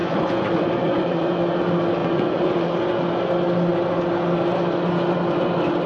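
French fries production line machinery running: electric gear motors driving a stainless steel inclined conveyor that carries cut potato strips. It makes a steady hum of several tones over an even mechanical noise.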